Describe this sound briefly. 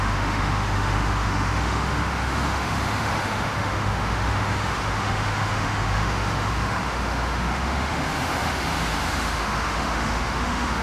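LiuGong 930E crawler excavator working: its diesel engine runs steadily under hydraulic load, the pitch shifting a little from time to time as it digs and swings the bucket.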